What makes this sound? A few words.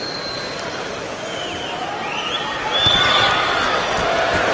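crowd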